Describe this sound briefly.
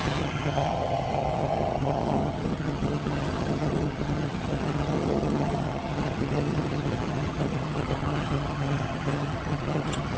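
KTM 1290 Super Duke R Evo's V-twin engine running under way on the road, its pitch rising and falling a few times with throttle and gear changes, with a steady road and wind rumble; the bike is in its street riding mode, in which the motor is quite subdued.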